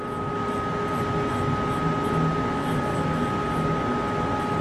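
Haas vertical machining center running, a steady mechanical hum with a constant high whine, and a low hum that comes and goes several times as the table is jogged along the X axis with the handwheel.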